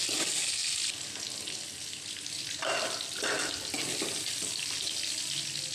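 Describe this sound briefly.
Soya chunks frying in hot oil in a kadhai, sizzling, while a metal spoon scrapes the pan lifting them out.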